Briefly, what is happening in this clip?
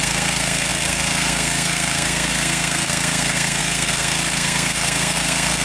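Engine-driven water pump running steadily, pumping water out of a lake.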